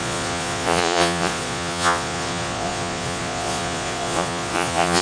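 Wooden spatula stirring sliced mushrooms in a thick coconut-milk curry, knocking and scraping against the pan a few times, loudest about a second in and again near the end.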